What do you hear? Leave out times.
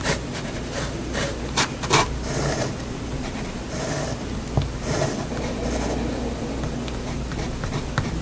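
Staedtler 0.3 mm pigment liner scratching on sketchbook paper.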